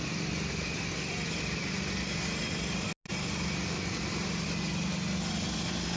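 Steady rumble of city traffic with a constant low hum under it, cutting out for an instant a little over three seconds in.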